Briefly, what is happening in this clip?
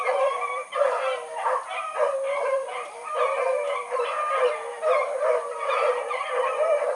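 A pack of beagles baying in full cry, many voices overlapping as they run a rabbit on its scent trail.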